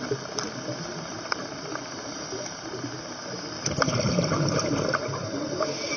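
Underwater audio of a scuba dive: a steady hiss with scattered faint clicks, then a louder bubbling rush about three and a half seconds in, typical of a diver's exhaled bubbles. Near the end comes a high hiss like a breath drawn through the regulator.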